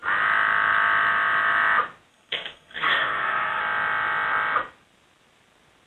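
The rain gauge calibrator's small electric water pump buzzing steadily in two runs of about two seconds each as it fills the tipping bucket at the fast-fill rate, with a single short click between the runs as the tipping bucket tips.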